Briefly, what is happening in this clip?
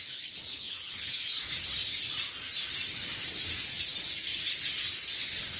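A mixed group of captive siskins (black-headed, yellow-bellied, hooded and related Spinus finches) twittering constantly, with three louder, fast rattling trills.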